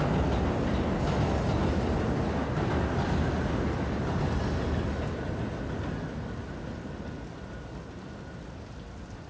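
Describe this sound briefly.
An R46 subway train runs through the station at speed without stopping, its wheels clattering over the rails.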